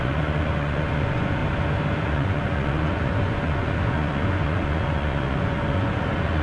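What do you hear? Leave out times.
Steady cockpit noise of a twin-turbofan Beechcraft Premier I descending on final approach: engine and airflow noise with a thin steady whine, unchanging throughout.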